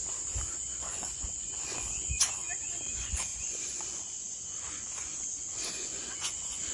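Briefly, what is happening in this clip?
Insects keep up a steady, high-pitched chirring drone, with scattered soft clicks and low thumps throughout.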